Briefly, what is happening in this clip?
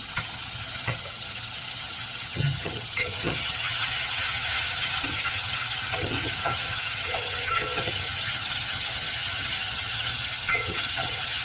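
Ginger-garlic paste sizzling in hot oil in a metal pot, stirred with a steel spatula that scrapes and clicks against the pot.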